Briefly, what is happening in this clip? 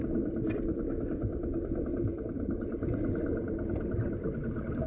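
Steady engine drone heard underwater, muffled through the water, with scattered faint clicks.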